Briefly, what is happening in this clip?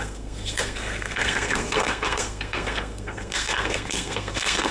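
Protective wrap being peeled off the back of a new tablet.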